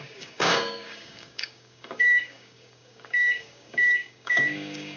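A loud thump about half a second in, then a microwave oven's keypad beeping four times as the time is entered and start is pressed. The microwave then starts running with a steady hum.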